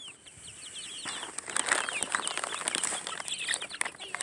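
Young Leghorn chickens peeping rapidly and excitedly. After about a second, a louder stretch of wing flapping and rustling from the flock sets in, with the peeping going on through it.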